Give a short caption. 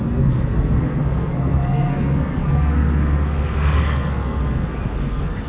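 Car driving along, heard from inside the cabin: a steady low rumble of engine and road noise.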